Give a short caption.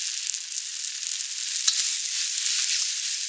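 Vegetables and glass noodles sizzling in a hot wok, a steady high hiss.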